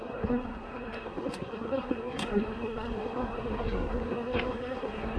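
Many honeybees buzzing steadily around an open hive, with a few faint knocks.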